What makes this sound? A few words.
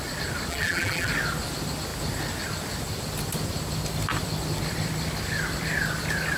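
insects and birds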